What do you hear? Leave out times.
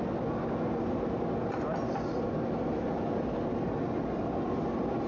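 Steady roar of a gas-fired glory hole and the hot shop's exhaust.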